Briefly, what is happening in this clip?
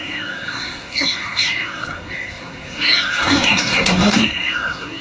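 Birds giving short, high chirping calls around a pigeon loft.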